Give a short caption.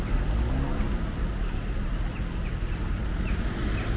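Wind buffeting the microphone over outdoor street noise, a steady low rumble, with faint short chirps repeating in the background.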